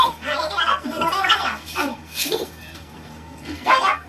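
People talking in unclear speech, with a low steady hum underneath.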